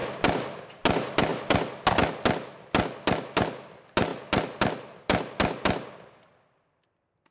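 Rapid semi-automatic gunfire from two short-barrelled AR-15 pistols firing at once, about three shots a second, unevenly spaced and sometimes overlapping, each crack trailing a short echo. The shooting stops about five and a half seconds in and the echo fades.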